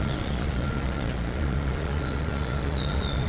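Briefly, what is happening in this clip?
Steady low rumble of a moving vehicle.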